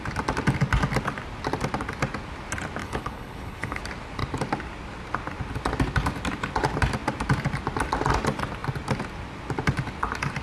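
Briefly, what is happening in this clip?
Computer keyboard being typed on: a long run of quick, uneven key clicks as a command line is typed out.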